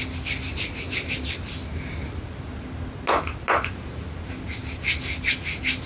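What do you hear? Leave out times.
A pump spray bottle of hair-growth spray giving two quick sprays.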